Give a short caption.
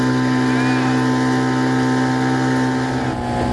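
Motorboat engine running steadily at towing speed over the rush of the wake.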